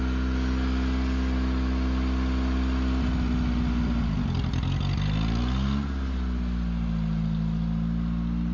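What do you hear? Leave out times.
Satoh S-550G tractor's four-cylinder gas engine running.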